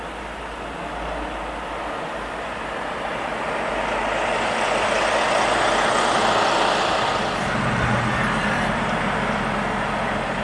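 Road traffic noise, a steady low rumble that swells to a peak about halfway through and then eases, like a vehicle passing by.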